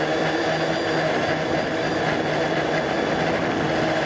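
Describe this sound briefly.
A drone's electric motors and propellers buzzing in flight, heard up close through its onboard camera, the pitch rising and falling several times as the throttle changes.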